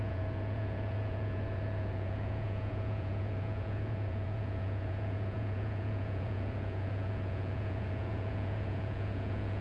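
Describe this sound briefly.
Helicopter in flight heard inside the cabin: the engine and rotor run steadily, a loud low drone with a constant whine above it.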